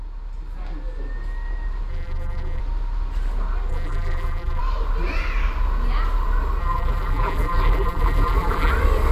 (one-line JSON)
{"title": "station de Vink langsrijdende sneltrein", "date": "2011-09-03 19:06:00", "description": "langsrijdende sneltrein, brommers\nfast rapid train coming along", "latitude": "52.15", "longitude": "4.46", "altitude": "4", "timezone": "Europe/Amsterdam"}